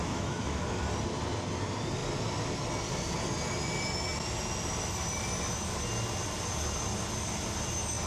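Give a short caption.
TS-20B aircraft turbo starter, a small gas turbine, being started on gas.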